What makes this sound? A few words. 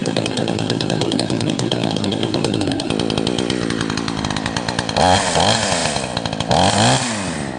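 chainsaw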